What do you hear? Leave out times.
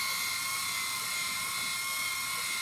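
Two LEGO Mindstorms EV3 motors running steadily, set to nearly equal speeds (100 and 98), turning the gears that drive a pantograph drawing arm: a steady, even, high-pitched electric motor and gear whine.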